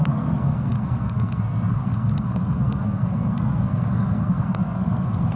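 Bombardier Dash 8 Q400's twin turboprop engines and propellers at high power, a loud steady low drone, as the airliner starts its take-off roll.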